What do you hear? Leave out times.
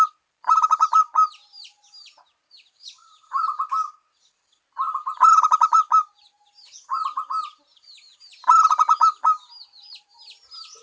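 Zebra dove (perkutut) cooing.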